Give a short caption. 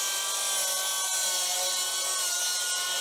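Makita HS011GZ 40V cordless circular saw running as it cuts along the tops of wooden fence boards, its blade laid flat on the rail to trim them flush, with a steady motor whine under the cutting noise.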